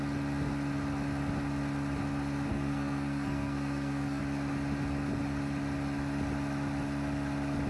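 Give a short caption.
Tow boat's engine running steadily at towing speed, a constant drone that does not change.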